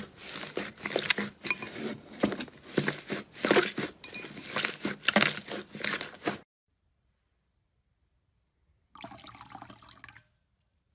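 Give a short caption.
Slime being worked by hand.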